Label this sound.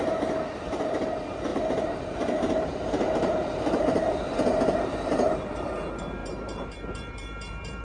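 train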